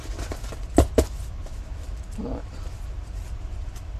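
Two sharp knocks close together about a second in, from craft materials being handled and set down on a work table, then a short hummed murmur, over a steady low hum.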